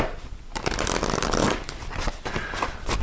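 A deck of tarot cards shuffled by hand: scattered card clicks, with a dense run of rapid card flicks about half a second in that lasts about a second.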